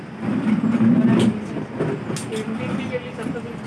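A crowd of people talking over one another, several voices at once, loudest about a second in.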